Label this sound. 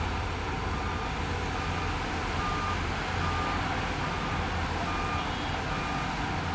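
reversing alarm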